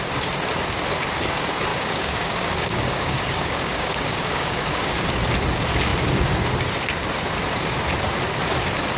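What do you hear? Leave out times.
Shallow water running over stones and debris: a steady, even hiss of moving water with small splashes throughout.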